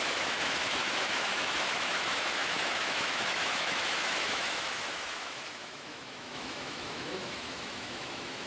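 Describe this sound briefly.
Dense, steady splashing and churning of water as a crowded pond of hybrid magur catfish thrashes at the surface in a feeding frenzy.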